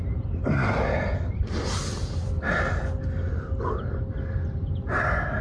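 A winded man breathing hard after a high-intensity bodyweight cardio round: about four heavy, gasping breaths roughly a second apart.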